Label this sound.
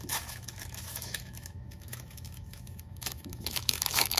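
card pack wrapper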